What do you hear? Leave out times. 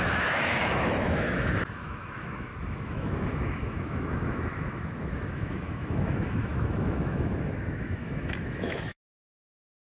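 Wind buffeting the microphone.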